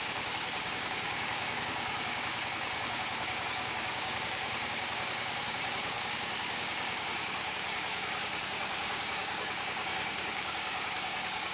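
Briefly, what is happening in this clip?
Band sawmill machinery running steadily: the blade and its drive make a constant mechanical hum and whine.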